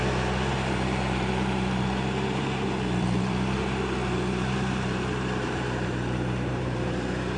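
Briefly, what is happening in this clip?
Kubota 3.3-litre four-cylinder turbo diesel of a Bobcat A300 skid steer running under throttle as the machine drives and turns.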